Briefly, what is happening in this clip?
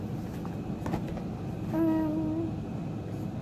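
Steady low background rumble.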